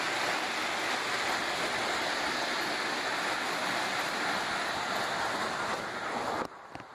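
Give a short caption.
O scale model passenger train running on its track: a steady rolling rush of wheels and motor.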